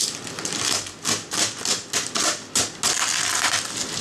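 Plastic courier mailer being cut and torn open by hand: a quick, irregular run of sharp snaps and clicks, then about three seconds in a short stretch of crinkling plastic.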